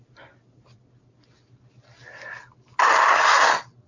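A person blowing their nose into the microphone: one loud, noisy blow lasting just under a second near the end, after a faint brief sound a moment before.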